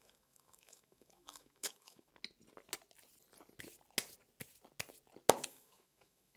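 Close-miked chewing of a pizza crust: soft crunches and wet mouth clicks. In the second half, hands rub and brush together to wipe off crumbs, with a sharp smack a little before the end, the loudest sound.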